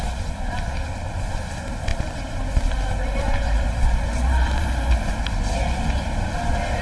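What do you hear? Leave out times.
Town-centre street ambience heard on the move.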